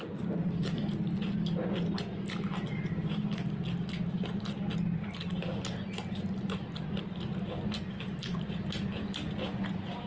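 Close-up chewing of a big mouthful of rice eaten by hand, with many small wet clicks and smacks over a steady low chewing sound.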